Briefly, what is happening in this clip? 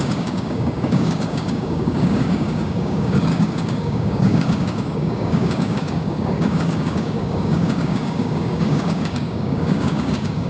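Norfolk Southern freight train of covered hopper cars rolling past at speed: steady wheel and rail noise, with a regular clickety-clack of the wheels running over the rail joints.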